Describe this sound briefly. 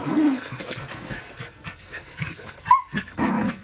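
Golden retrievers barking.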